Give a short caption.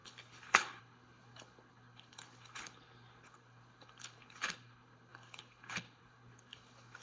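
Thin Bible-paper pages being turned by hand, one at a time: a series of crisp page flicks.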